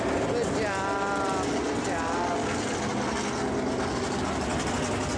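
Dirt-track modified race car engines running, with a public-address announcer's voice over them about half a second in and again shortly after; the sound cuts off suddenly near the end.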